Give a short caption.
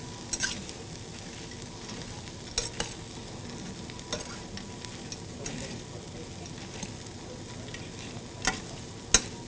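A spoon stirring butter-coated cereal squares and grated parmesan in a metal skillet, with irregular scrapes and clicks of the spoon against the pan over a low, steady sizzle from the skillet.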